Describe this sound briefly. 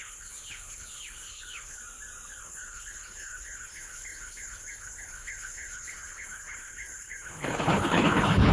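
Outdoor nature ambience fading in: a steady high insect drone, a bird giving a quick series of falling calls.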